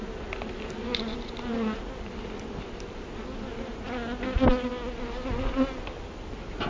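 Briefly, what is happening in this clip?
Honeybees buzzing around an opened hive, a steady hum. Several sharp knocks cut through it.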